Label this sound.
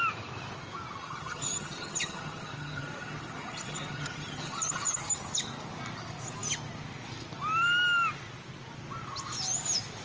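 monkey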